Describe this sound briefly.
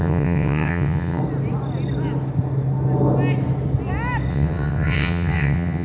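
Scattered distant shouts and calls from players and spectators at an outdoor soccer game, short rising-and-falling cries, over a steady low drone.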